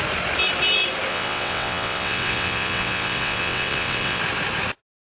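Tow trucks driving past in a convoy, engines running steadily, with a horn toot right at the start and a shorter, higher-pitched toot about half a second in. The sound cuts off suddenly about four and a half seconds in.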